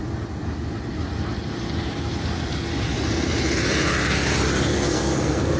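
GE U20C diesel-electric locomotives running with a steady low rumble as the loaded train starts away. A hiss swells and fades about four to five seconds in.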